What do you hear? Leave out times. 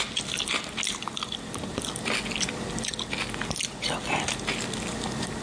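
Close-miked eating: wet chewing with many sharp, crisp crunches as a celery stick and fries dipped in cheese sauce are bitten and chewed.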